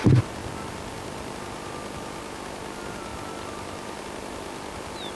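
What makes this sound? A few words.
ambience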